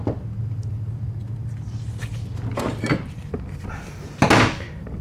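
Light clinks and knocks of metal transfer-case parts and tools being handled on a steel workbench, with one sharp metallic clank about four and a half seconds in. A low steady shop hum runs underneath.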